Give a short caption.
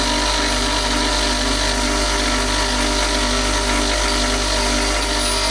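Off-hand bench grinder running with a steady motor hum.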